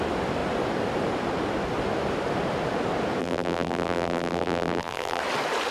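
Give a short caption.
Fast-flowing water of the Pastaza River rushing steadily.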